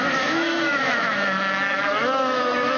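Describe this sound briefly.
Several radio-controlled racing boats' small engines running at high revs together, their overlapping whines rising and falling in pitch as the boats speed around the course and pass one another.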